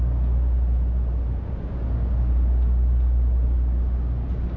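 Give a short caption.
City street ambience.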